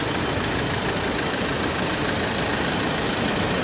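Steady mechanical running noise, even and unbroken, as from an idling engine or machinery on the assembly floor.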